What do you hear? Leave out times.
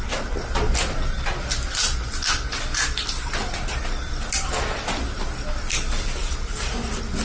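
Close-miked wet eating sounds of rice and fish curry eaten by hand: chewing, lip smacks and sharp mouth clicks scattered throughout.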